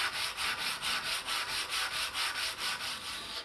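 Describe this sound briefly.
Hand-sanding a steel knife blade clamped in a vise.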